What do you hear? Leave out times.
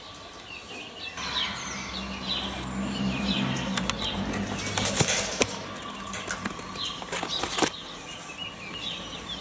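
A dove flapping its wings in a wire cage, with small birds chirping in the background.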